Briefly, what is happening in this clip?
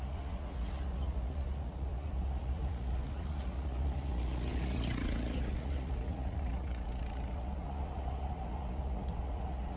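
Diesel engine of a Mitsubishi Canter minibus running as it drives, heard from inside the cab as a steady low rumble.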